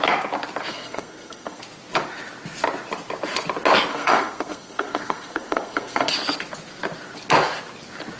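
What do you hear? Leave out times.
A Dog Casino treat puzzle toy clattering as a puppy works at it.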